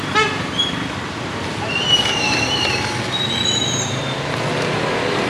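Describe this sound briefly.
Steady street traffic noise from passing motorbikes.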